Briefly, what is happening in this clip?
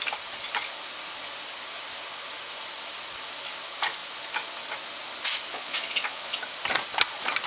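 Scattered metallic clicks and clunks as a 2008 Honda Foreman 500's rear differential is wiggled and slid off the drive shaft and swing arm.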